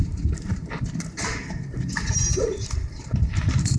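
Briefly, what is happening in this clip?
Hoofbeats of a half-Friesian filly and a white horse cantering and trotting loose on sand: irregular dull knocks.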